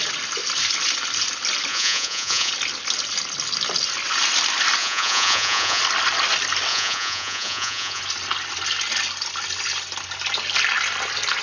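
Water pouring from a blue plastic container into a plastic-lined hydroponics growbox, a steady splashing gush as the 10-liter nutrient reservoir is filled.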